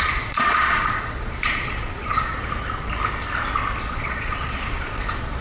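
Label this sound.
click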